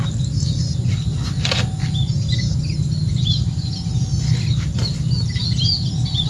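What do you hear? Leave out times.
Rural ambience of many small birds chirping continuously in short high calls, over a low steady background rumble.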